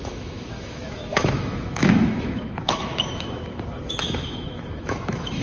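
Badminton rally: several sharp cracks of racket strings striking the shuttlecock, roughly a second apart, with a heavy footfall thud about one and a half seconds in and short shoe squeaks on the wooden court floor.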